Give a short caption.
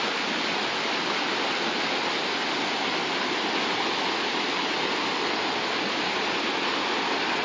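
Steady rushing of a river flowing beside the path, with a few faint clicks scattered through it.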